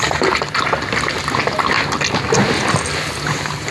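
Ferrets lapping milk from a plate: a quick, irregular run of small wet licks.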